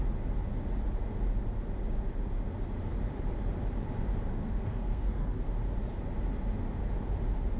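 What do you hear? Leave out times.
Steady low road and tyre rumble heard inside the cabin of a Honda Civic e:HEV hybrid driving slowly in traffic. The petrol engine is barely audible, even in NORMAL mode.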